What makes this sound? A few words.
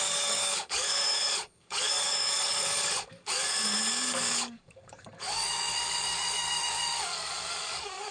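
water pump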